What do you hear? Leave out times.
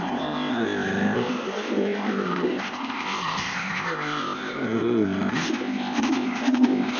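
Hyundai i20 WRC rally car's engine being revved over and over.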